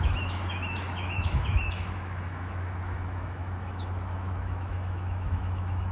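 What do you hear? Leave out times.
A songbird calls a short run of about five quick notes, each one stepping up in pitch.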